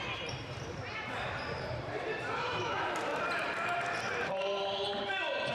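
Live basketball game sound in a large gym: a basketball dribbling on a hardwood floor and sneakers squeaking, under players' and spectators' voices.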